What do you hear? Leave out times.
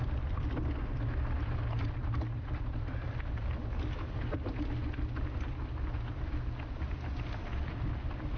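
Mountain bike in motion heard through a bike- or rider-mounted camera: wind buffeting the microphone as a loud, steady low rumble, with scattered clicks and knocks from the bike.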